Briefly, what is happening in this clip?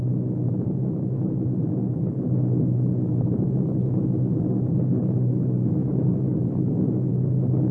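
Steady drone of four-engine piston bombers in formation.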